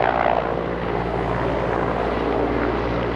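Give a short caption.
Firefighting helicopter flying with a water bucket slung beneath it, its rotor and engines making a steady low drone.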